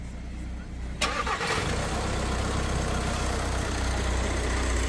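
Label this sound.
van engine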